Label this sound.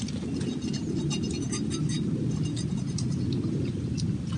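knife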